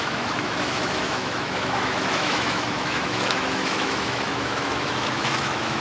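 Steady rush of lake waves and wind along the shore, with a faint low steady hum underneath.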